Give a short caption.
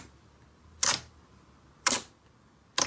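Transparent green slime poked and pressed with fingers, giving sharp wet pops and clicks.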